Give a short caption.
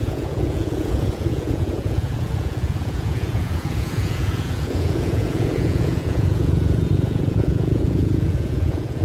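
Road traffic noise while riding through city streets: engines running steadily, with occasional horn toots.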